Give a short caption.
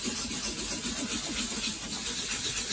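Soft, steady rubbing of a cloth pad working dye into an acoustic guitar's wooden top, blending the colours of a hand-dyed sunburst.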